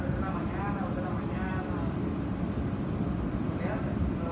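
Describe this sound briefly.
Airport automated people mover car running along its elevated guideway: a steady low rumble of the car in motion. Indistinct voices are heard over it at times.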